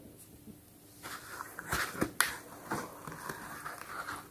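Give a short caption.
Rustling of cardboard and plastic packaging as small toy figures are handled and pulled out of their box insert. Several sharp clicks and knocks come through.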